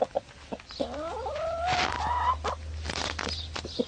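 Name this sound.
chicken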